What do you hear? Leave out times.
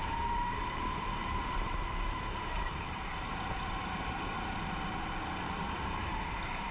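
Kart running at racing speed, heard from its onboard camera: a steady drive whine that rises and falls in pitch as the kart speeds up along the straights and slows for the corners, over a heavy rumble.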